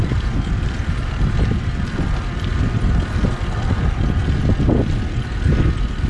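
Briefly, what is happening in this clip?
Wind noise on the microphone of a bike-mounted camera while cycling, mixed with the rolling noise of the bicycle and the bicycle caravan it is towing over asphalt.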